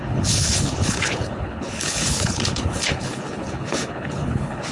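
Paper rustling as a softcover workbook is opened and its pages turned: a brushing hiss, then a few short taps and clicks of paper and hand on the page.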